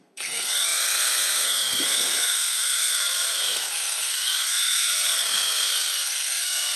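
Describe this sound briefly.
A small electric motor, like a power tool's, running with a steady high whine whose pitch sags and rises as the load changes.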